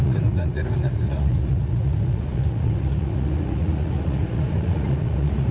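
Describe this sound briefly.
A road vehicle's engine and road noise, a steady low rumble as it drives slowly.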